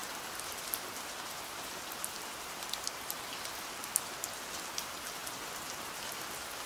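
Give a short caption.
Steady rain falling: a continuous hiss dotted with many sharp ticks of single drops striking.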